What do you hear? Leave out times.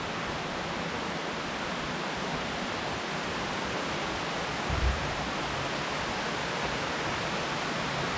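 Steady rain falling, an even hiss with no break.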